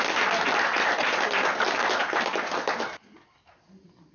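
A small audience applauding, many hands clapping together, stopping suddenly about three seconds in.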